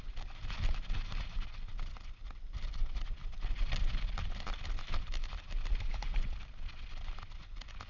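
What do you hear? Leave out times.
Mountain bike ridden fast along a dirt trail.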